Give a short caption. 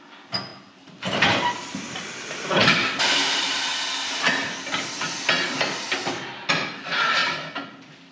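Metal clanks and knocks as a tire is worked with a steel bar on a Coats 40-40SA center-post tire changer.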